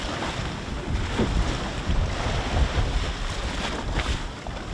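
Strong wind buffeting the microphone in gusts, with choppy water sloshing around the boat.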